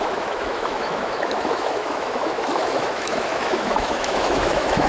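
Shallow river water rushing steadily over stones, with a couple of faint clicks.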